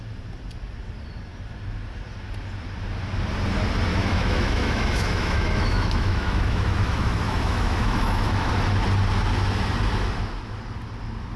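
Road traffic noise: a broad rush that swells about three and a half seconds in and fades away about ten seconds in, over a steady low rumble.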